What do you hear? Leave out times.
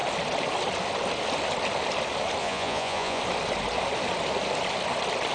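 A shallow snowmelt stream running steadily over rocks during the thaw: a continuous, even rush of flowing water.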